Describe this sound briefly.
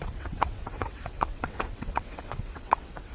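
Tennessee Walking Horse's hooves clip-clopping at a walk.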